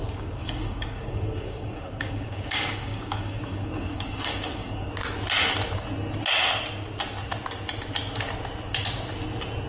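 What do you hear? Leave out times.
Scattered clicks and taps of hard plastic as a small Wi-Fi security camera's casing is handled and its side cover pulled loose.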